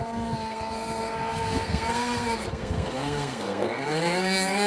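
Gas RC speedboat's two-stroke petrol engine running at speed, its pitch dipping about two-thirds of the way through and then climbing back up.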